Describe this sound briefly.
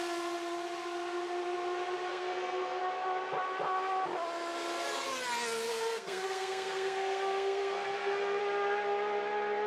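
Dallara SP1's Judd GV4 4.0-litre V10 racing engine at high revs: the pitch climbs through the gears with short drops at each upshift.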